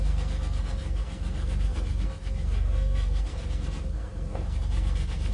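Wooden edge slicker, a broom-handle burnisher with a filed groove, rubbed in rapid rhythmic back-and-forth strokes along the painted leather edge of a knife sheath to burnish and finish it.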